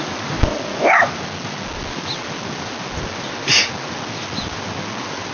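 Small black-and-tan terrier giving two short, sharp barks, one about a second in and one about three and a half seconds in.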